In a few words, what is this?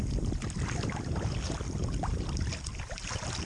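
water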